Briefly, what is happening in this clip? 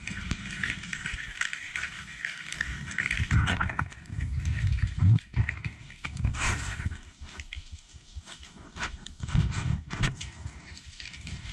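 Underwater sound picked up through a diving camera's housing: a steady crackling hiss of the sea with soft rhythmic low thumps of water moving past the camera.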